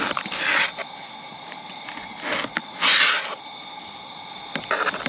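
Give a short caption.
Knife slicing a red bell pepper on a plate: about five short scraping cuts through the flesh.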